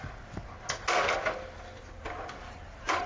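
Aluminium ladder knocking against a steel scaffold tower as it is stood up and placed: several sharp clanks with a short ring after each, the loudest about a second in.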